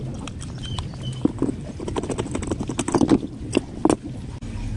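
Small metal clicks and knocks of hand-tool work as screws come out and an aluminium heat-sink bracket is taken off a cable TV amplifier board. The loudest knocks come about three seconds in and again about a second later.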